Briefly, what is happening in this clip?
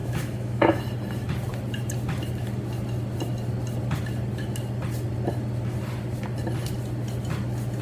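Wooden rolling pin working dough on a floured counter, with faint scraping clicks over a steady low hum.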